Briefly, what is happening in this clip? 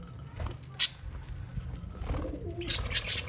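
A flock of budgerigars chattering and chirping.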